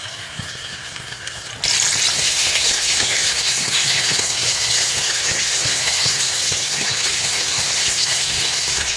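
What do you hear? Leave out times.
Hot oil sizzling as a whole cornstarch-coated sea bream fries in a pan.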